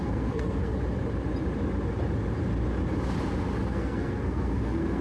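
Steady low rumble of car engines running in the lot below, heard from high up, with faint street noise mixed in.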